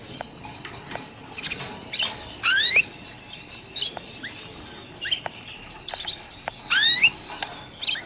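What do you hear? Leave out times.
A flock of white canaries calling: scattered short high chirps and several loud rising, sweeping calls, with a brief knock now and then.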